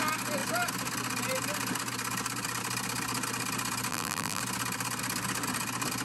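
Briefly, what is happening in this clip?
A small 1959 Meadows Mill 8-inch stone gristmill running and grinding shelled corn into grits and fine cornmeal.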